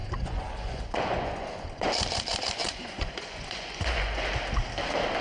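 MK18 airsoft rifle firing a quick string of about eight shots, about a second long, a little after one and a half seconds in, with a few single shots before and after.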